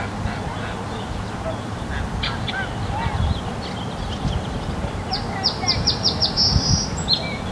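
Birds calling around a pond: scattered short chirps and calls, a rapid run of high notes a little past the middle, and honking from Canada geese, over a low steady rumble.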